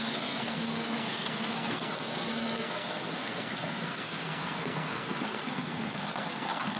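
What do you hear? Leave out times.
HAG model electric locomotive hauling a train of coaches along model railway track.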